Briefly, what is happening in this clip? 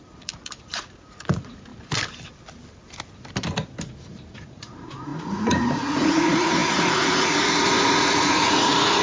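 A few light clicks of handling.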